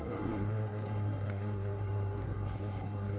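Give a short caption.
Car engine heard from inside the cabin under hard track driving.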